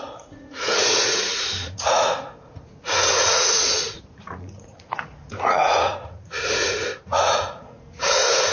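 A man breathing hard through his mouth about eight times while eating, with quick sharp gasps and long breathy exhales.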